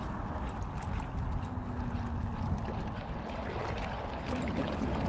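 Steady wind rumble on the microphone over small waves lapping against a rocky shoreline.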